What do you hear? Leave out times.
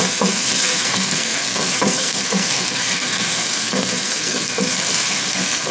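Julienned ginger sizzling in oil in a nonstick frying pan as it caramelizes, stirred with a spatula that taps and scrapes the pan now and then.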